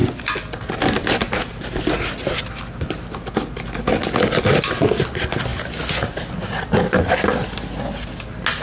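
Box cutter slicing through packing tape on a cardboard shipping box, a string of irregular scrapes, clicks and tearing, with the cardboard flaps pulled open near the end.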